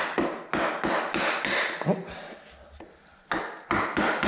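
Hammer striking a block of wood held against the top end of a BMW S1000RR engine, tapping a bolted part loose. Sharp knocks about three a second, a pause of about a second and a half, then another quick run of knocks.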